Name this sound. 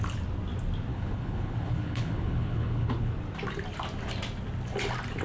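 water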